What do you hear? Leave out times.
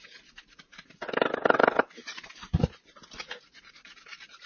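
Scattered clicks, knocks and scraping from tools and metal motorcycle parts being handled, with a rag rubbing over a removed cover.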